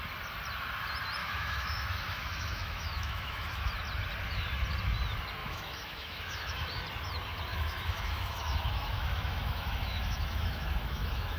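Jet aircraft engine noise as a low, steady rumble with a rushing hiss, wind buffeting the microphone, and small birds chirping many times over it.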